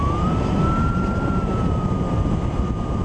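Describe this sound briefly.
Electric motor and propeller of an E-flite Apprentice S 15e RC trainer plane whining in flight, with wind rushing over the camera mounted under the fuselage.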